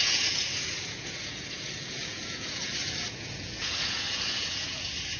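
Rail King toy train running along its plastic track past the camera: a steady whirring hiss from its motor and wheels, loudest at the start and easing off as it moves away.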